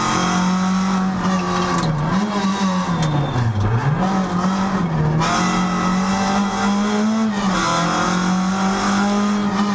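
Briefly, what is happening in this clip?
Rally car engine heard from inside the cabin.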